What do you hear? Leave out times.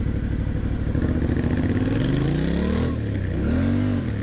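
Yamaha Ténéré 700's parallel-twin engine on the move.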